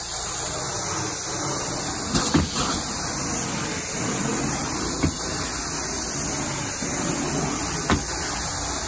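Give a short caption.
Carpet-cleaning machine running steadily with a hissing sound.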